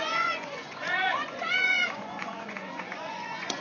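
People shouting and cheering at an outdoor softball game: three loud, high-pitched calls in the first two seconds, then quieter voices.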